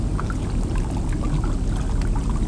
Soundscapes > Nature
AMBSwmp Lake Water Lapping at Rocks with Surrounding Fauna HushAndHarmony
Very beautiful park. Plenty of bird sounds with a constant calm lapping of water on the rocky shore. #09:24 - Weird Sound! #09:40 - Weird Rumble! #10:00 - Bird Call 2 (DST), again #14:05 - Bird Call 7 (DST) #14:19 - Bird Call 7 (DST), again #17:54 - Bird Call 8 (DST) #18:03 - Edward the Fly #22:12 - Bird Calls Mix
field-recording, waves